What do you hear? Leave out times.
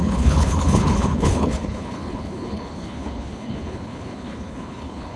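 Alstom Citadis X05 light-rail tram rolling past: a low rumble that swells and eases, with the wheels clicking sharply over the rail crossings several times and a high wheel squeal.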